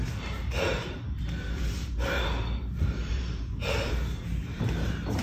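A man breathing hard, winded from burpees with push-ups: a series of heavy breaths in and out, roughly one every second and a half.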